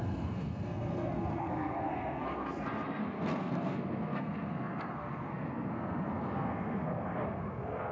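Loud, steady jet engine noise from a fighter jet flying past overhead and banking away.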